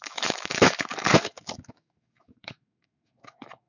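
Foil wrapper of a trading-card pack being torn open and crinkled for about two seconds, followed by a few faint clicks of cards being handled.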